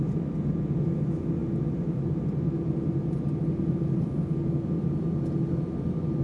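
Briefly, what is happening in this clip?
Steady cabin drone inside an Airbus A320 with its engines at low power: a low hum with a faint steady high whine above it.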